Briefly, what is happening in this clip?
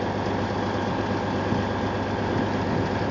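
Tanker truck's diesel engine idling steadily, with a few small knocks over it.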